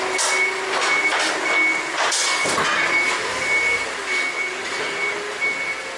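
Forklift backup alarm beeping steadily as the forklift reverses out of a trailer, with a low machine hum beneath. Several sharp clanks come through, the loudest about two and a half seconds in.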